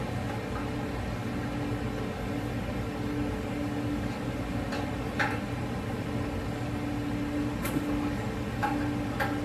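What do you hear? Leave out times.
Steady low workshop hum.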